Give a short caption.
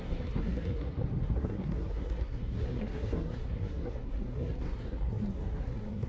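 Steady rush of wind on the microphone with tyre and frame rattle from a mountain bike ridden at race speed.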